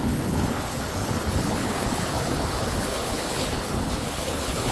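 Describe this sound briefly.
Wind buffeting the microphone over surf washing against jetty rocks, a steady rushing noise with no distinct events.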